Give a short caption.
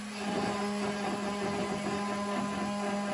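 Homemade CNC router running a G-code job.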